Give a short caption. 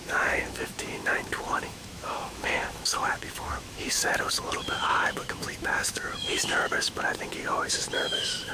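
A man whispering in a low, breathy voice, with a few short high chirps and light clicks between his words.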